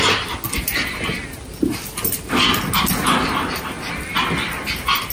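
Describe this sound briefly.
Two Pomeranians playing chase: faint, irregular panting and short scuffles.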